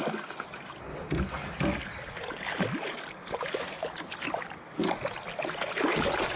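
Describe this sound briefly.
Hooked whitefish thrashing and splashing at the surface, with water sloshing against the microphone at the waterline: a long run of irregular splashes. It ends with a sharp knock, and the water goes quieter.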